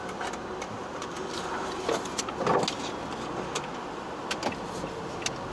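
Car heard from inside the cabin, running quietly, with a cluster of sharp clicks and knocks about two to three seconds in and a few single clicks after.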